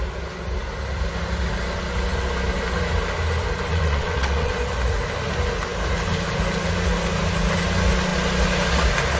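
Dodge Journey SUV creeping slowly up a driveway toward the microphone, its engine running at low speed and growing steadily louder as it approaches.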